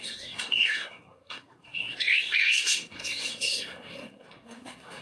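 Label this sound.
cockatiel chick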